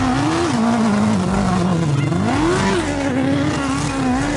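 Off-road buggy engine revving hard, its pitch rising and falling several times as the buggy is thrown around on a dirt track.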